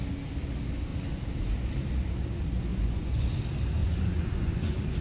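Backhoe loader's diesel engine running steadily, a low, even drone, with a few faint high chirps about one and a half seconds in and light clicks near the end.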